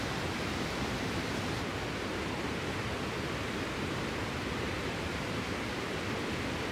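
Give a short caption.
Stream water rushing and cascading over large boulders at a waterfall.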